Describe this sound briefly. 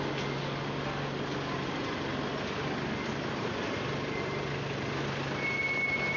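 Street traffic noise.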